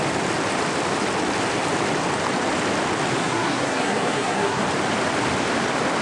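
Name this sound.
stream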